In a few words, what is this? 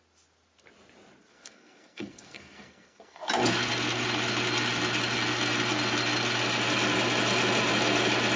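lathe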